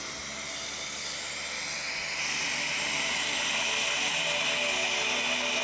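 High-speed dental handpiece running with a steady high whine as it cuts the tooth to clear the contact point in interproximal reduction, its pitch rising briefly about two seconds in.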